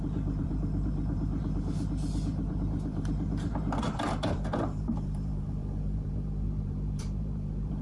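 Philips portable record player running with a steady low hum, the record spinning before the needle is set down. About three and a half seconds in there is a quick cluster of clicks and knocks as the control lever beside the tonearm is worked by hand, then a single faint click near the end.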